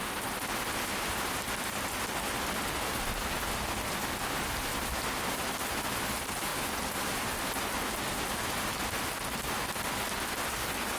Heavy Rain
rain, nature, thunder